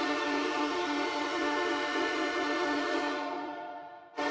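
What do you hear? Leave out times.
Hockey goal horn.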